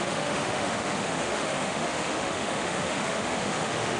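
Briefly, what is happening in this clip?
Loud, steady rushing of a large waterfall on the Akerselva river, heard close up from the path beside it.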